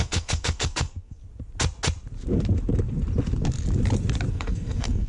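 Airsoft rifle firing a quick burst of about eight shots in the first second, then two more shots a moment later, followed by a low rustle of movement.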